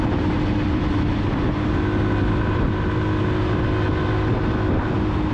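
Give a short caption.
Motorcycle running along the road, a steady engine hum under a loud, even rush of road noise.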